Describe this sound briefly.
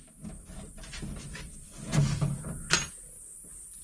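A large plywood sheet being shifted and rubbed against the van's wooden framing as it is raised into place for the ceiling.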